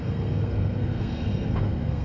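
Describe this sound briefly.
Motorcycle engine idling steadily at the fuel pump, with short high beeps from the pump's keypad as buttons are pressed.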